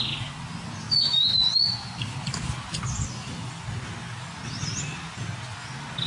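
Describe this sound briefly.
Small birds chirping.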